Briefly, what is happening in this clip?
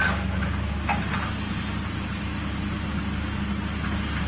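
Kobelco hydraulic excavator's diesel engine running steadily while it digs limestone.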